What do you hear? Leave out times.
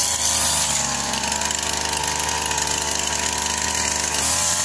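Backpack brush cutter's engine running at high revs while trimming grass.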